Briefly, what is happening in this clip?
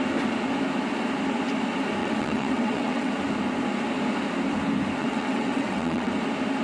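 Inline centrifugal duct fan running steadily.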